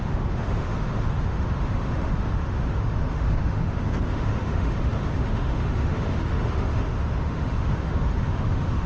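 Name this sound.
wind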